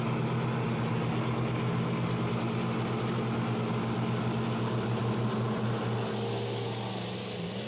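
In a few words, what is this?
tractor engine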